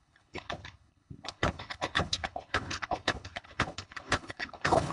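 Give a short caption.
Grease gun clicking as it is pumped and worked on a combine harvester's grease fittings.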